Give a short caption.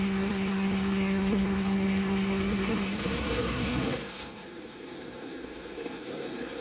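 CNC milling machine roughing a metal block with a long end mill under coolant spray: a steady spindle and cutting noise over a hiss.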